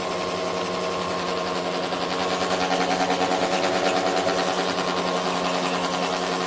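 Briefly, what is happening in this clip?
Electric blender motor running steadily, blending a thick chickpea and sweet potato kebab mixture.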